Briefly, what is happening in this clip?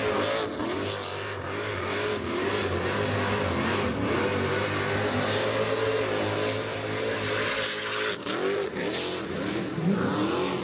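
Loud car engine revving through a burnout, its pitch swinging up and down over and over, with the drive tyres spinning against the tarmac.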